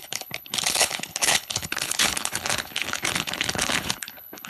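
Thin plastic packaging bag crinkling and rustling as it is opened and a foam squishy toy is pulled out of it by hand. The crinkling is dense and irregular and dies away about three and a half seconds in.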